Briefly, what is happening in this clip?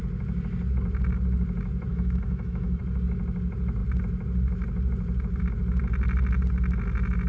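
A UTV engine running at a steady pitch, heard from inside the vehicle.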